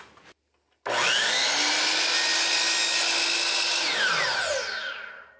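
DeWalt miter saw motor whining up to speed as the blade comes down and slices a wheel off a wooden dowel, running steadily for about three seconds. Then the motor is switched off and the whine falls in pitch as the blade spins down to rest in the cut.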